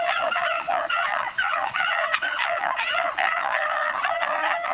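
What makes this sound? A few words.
beagle pack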